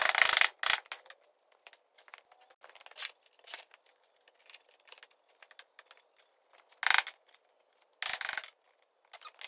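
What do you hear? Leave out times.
Metal parts of a Ford TW25 tractor's front axle hub clinking, scraping and knocking as the hub is worked onto the splined shaft and the kingpin refitted.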